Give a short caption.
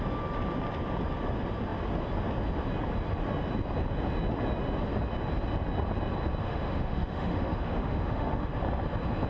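Golf cart driving steadily along a paved path: a continuous rumble of the cart and its tyres.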